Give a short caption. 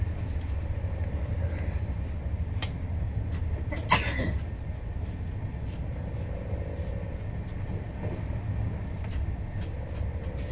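Steady low rumble of an express train's passenger coach running at speed, heard from inside the coach.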